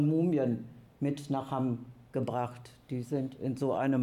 Der Sitzungssaal im Technischen Rathaus ist nach Corona-Standarts voll besetzt. Die Museumsarchivarin, Maria Perrefort, hat die Geschichte des Hammer Mumienvereins recherchiert und berichtet mit einigen eindruecklichen Zitaten aus der Zeit. Es geht um Spuren des Kolonialismus in Hamm. In der allerersten Veranstaltung dieser Art werden einige solcher Spuren zusammengetragen, gesichert, diskutiert. Was koennten weitere Schritte in dieser Spurensuche und Aufarbeitung sein?
The boardroom in the Technical Town Hall is full to Corona Law standards. Museum archivist, Maria Perrefort, has researched the history of the Mummy Society in Hamm and reports back with some thought-provoking quotes from the time. The evening's topic is traces of colonialism in Hamm. In the very first event of this kind, some such traces are collected, secured, discussed. What could be further steps in this search for traces and reappraisal?
For info to the event, see also